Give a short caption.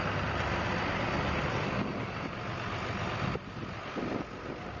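Diesel farm tractor engines running, led by a John Deere 3350 moving slowly past, with a faint high whine that slides down and back up in pitch.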